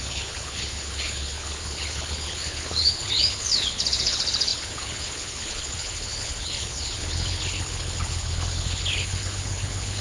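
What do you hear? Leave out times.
Many short bird chirps and calls, scattered and overlapping, over a low, uneven rumble.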